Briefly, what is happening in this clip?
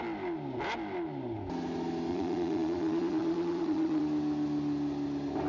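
Kawasaki Ninja H2R's supercharged inline-four engine run hard on a dynamometer, its pitch climbing in long pulls through the gears and falling away as the throttle closes, several times over. Sharp pops come as the revs fall.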